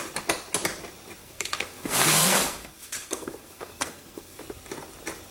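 Hand nut driver turning stainless steel nuts and bolts on a plastic pump basin lid: a run of small metallic clicks and taps, with a short rushing scrape about two seconds in.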